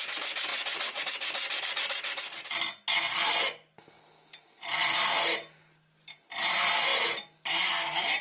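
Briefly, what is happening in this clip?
Steel being worked by hand.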